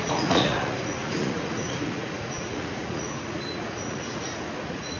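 Steady high-pitched insect chirring in the background, with a few faint short chirps now and then.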